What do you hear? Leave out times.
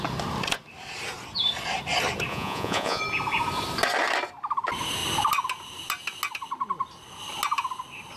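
Camping gas stove burning under a frying pan.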